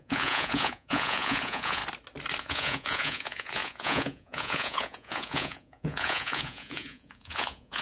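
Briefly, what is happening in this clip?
Plastic ice-pop wrappers crinkling in irregular bursts as the packets are handled and shifted on a tray, with short pauses between handlings.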